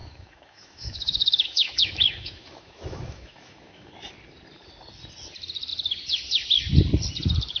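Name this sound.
bird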